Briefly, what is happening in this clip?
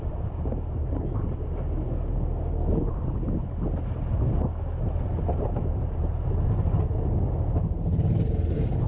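Engine of an outrigger fishing boat running steadily while underway, a low drone under the rush of wind and water.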